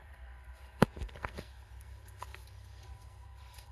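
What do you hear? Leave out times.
Background noise with no speech.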